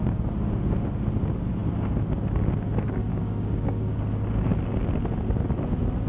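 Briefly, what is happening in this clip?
Fast rescue vessel running at speed: its engines give a steady low drone, with wind buffeting the microphone and rushing water over it.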